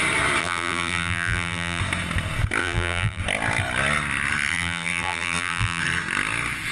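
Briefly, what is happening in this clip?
Motocross bike engine revving up and down from the rider's seat, over a steady rush of wind on the helmet-camera microphone.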